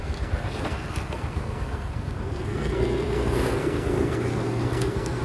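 Small 125 cc Suzuki Shogun moped engine running as the bike wades through shin-deep floodwater, with water sloshing and splashing around the wheels and the rider's feet. The engine gets louder from about two and a half seconds in and eases back shortly before the end.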